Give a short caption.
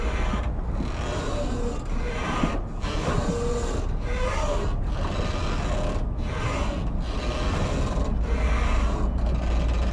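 Industrial canal-port ambience.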